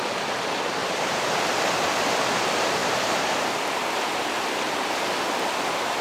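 Muddy floodwater rushing steadily.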